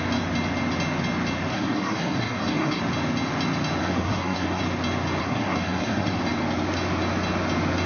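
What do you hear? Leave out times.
Loram rail grinder train passing close by: a loud, steady rumble of its diesel engines and rolling cars on the rails.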